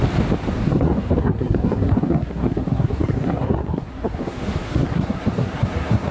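Rough sea waves breaking and washing over a flat rock shelf, with strong wind buffeting the microphone.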